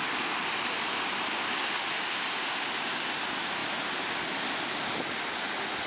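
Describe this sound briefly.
Steady, unbroken rush of ocean surf breaking on the beach.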